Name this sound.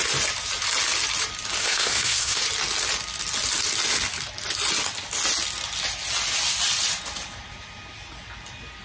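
packaging wrap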